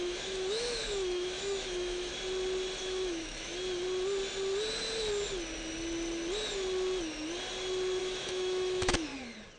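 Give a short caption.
The RC model F-14 Tomcat's electric motor whines as it taxis on the ground, its pitch rising and falling with the throttle.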